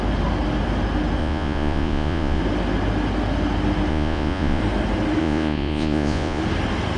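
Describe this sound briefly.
Northern Class 319 electric multiple unit pulling out of the platform and drawing closer, a steady hum with an even low rumble.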